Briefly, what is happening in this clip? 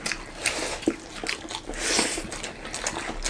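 Close-miked eating sounds: wet chewing and lip smacks as a string of short sharp clicks, with fingers mixing rice and curry on steel plates.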